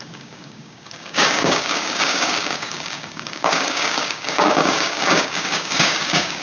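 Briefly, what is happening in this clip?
A sheet of plastic bubble wrap crinkles and rustles as a baby grabs and shakes it, with sharp crackles.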